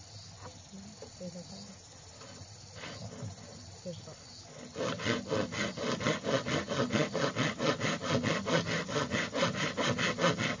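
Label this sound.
machete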